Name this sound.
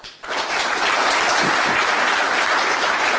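audience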